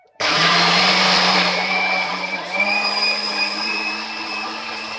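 Electric mixer grinder (mixie) motor running at speed, grinding soaked rice and lentils with coconut and dried red chillies into a thick batter. It starts abruptly about half a second in, its hum rises slightly in pitch about halfway, and it cuts off suddenly near the end.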